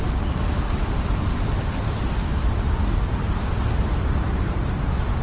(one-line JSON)
{"title": "Povoa Das Leiras, church bells from Candal - church bells from Candal", "date": "2012-07-19 12:00:00", "latitude": "40.85", "longitude": "-8.17", "altitude": "715", "timezone": "Europe/Lisbon"}